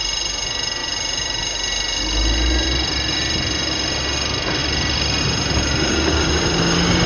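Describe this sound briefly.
SNCF Y 8000 diesel shunting locomotive moving slowly over the station tracks, its wheels squealing with a steady high ringing.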